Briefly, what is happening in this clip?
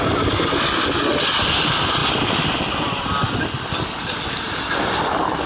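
Honda ADV155 scooter's single-cylinder engine running as it climbs a hill, mixed with heavy wind buffeting on the microphone from riding.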